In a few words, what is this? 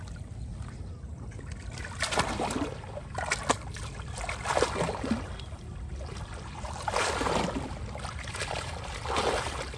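water splashing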